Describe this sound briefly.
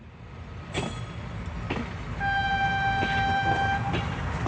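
Märklin HO model trains running on metal track: a steady rumble with sharp clicks as the wheels pass rail joints.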